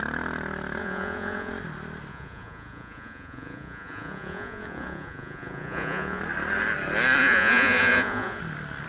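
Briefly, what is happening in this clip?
KTM 450 motocross bike's single-cylinder four-stroke engine, heard from on the bike, revving up and down as it is ridden hard over rough ground.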